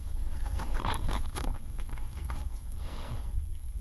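Tarot cards being shuffled by hand: a string of short papery snaps and rustles, busiest in the first half, over a steady low hum.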